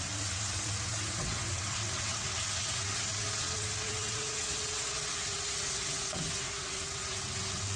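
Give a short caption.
Ground beef and diced onion sizzling in a frying pan while being stirred.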